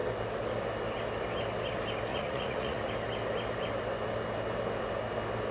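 Steady mechanical drone with a low hum. About a second in comes a short run of about ten quick high chirps, roughly four a second.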